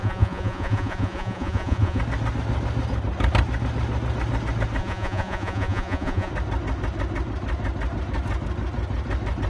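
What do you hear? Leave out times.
John Deere two-cylinder tractor engine running at a steady, low idle with an even pulsing beat while the tractor is driven on a flatbed trailer.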